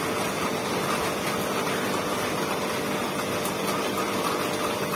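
Steady room hum with a faint constant tone and no speech.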